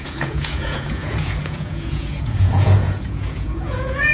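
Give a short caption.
Pug puppies giving a few short, high, rising whines, over a steady low hum.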